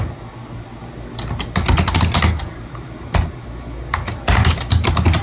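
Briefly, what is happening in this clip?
Typing on a computer keyboard: two quick runs of key clicks.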